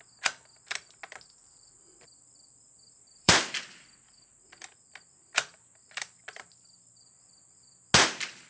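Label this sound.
rifle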